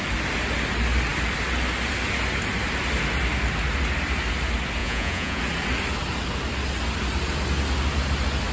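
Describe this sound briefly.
Steady rain falling, a continuous even hiss with a low rumble underneath.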